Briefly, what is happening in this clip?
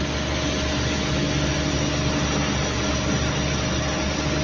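Steady drone of factory machinery around a CNC lathe, with constant hum tones under a layer of hiss.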